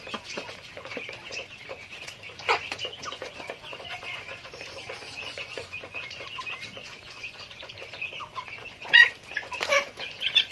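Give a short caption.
Backyard chickens clucking softly as they peck at feed.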